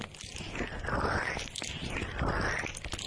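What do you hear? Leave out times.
Hands rubbing and cupping the silicone ears of a binaural microphone.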